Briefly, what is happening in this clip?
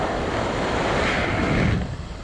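Wind rushing over the microphone with engine and tyre noise from a Kawasaki Versys motorcycle riding at road speed, with a steady high whine in parts.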